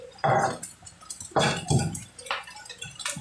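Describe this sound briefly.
Spatula stirring shrimp in a non-stick wok.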